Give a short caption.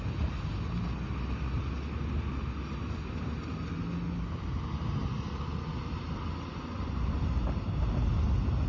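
Tractor diesel engine running steadily under load as its rotary tiller churns through mud and water in a flooded rice paddy.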